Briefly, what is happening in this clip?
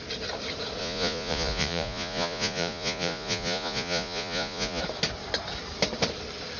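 Chicken gizzards sizzling in a frying pan while a utensil stirs and scrapes them, with many quick clicks.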